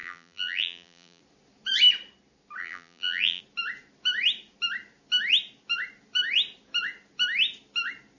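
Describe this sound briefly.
Cockatiel chirping.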